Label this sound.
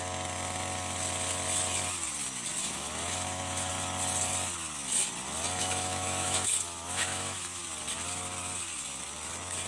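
brush cutter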